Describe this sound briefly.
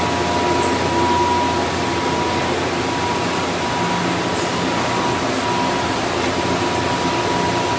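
Powered-up Doosan Puma TT1800SY CNC lathe humming steadily at idle, with a constant whine.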